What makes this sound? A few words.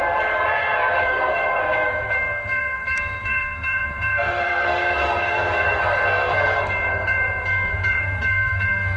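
train horn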